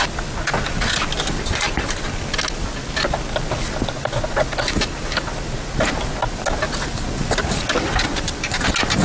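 Scattered light clicks and taps of small plastic fan-cable connectors and wires being handled and pushed onto motherboard fan headers inside a PC case, with one sharper click about six and a half seconds in.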